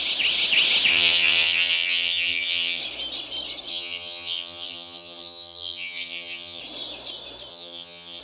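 Dense chorus of small birds chirping, fading slowly and then cutting off suddenly near the end.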